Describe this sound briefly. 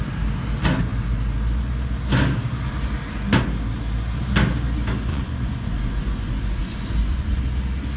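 Diesel dump truck engines running as the trucks tip their raised beds to unload dirt.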